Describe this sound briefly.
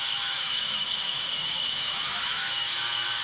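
Vertical band saw mill running steadily, a loud even machine whir with a strong high hiss.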